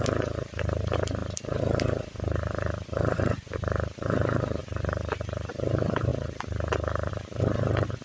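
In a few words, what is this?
cat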